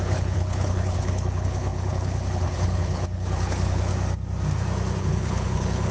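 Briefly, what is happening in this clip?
A 1960 Cessna 210's six-cylinder Continental piston engine and propeller, running steadily at low taxi power as a constant low drone, heard from inside the cabin.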